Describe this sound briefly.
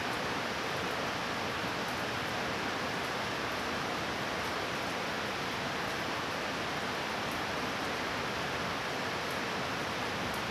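Steady rainfall, an even hiss of rain.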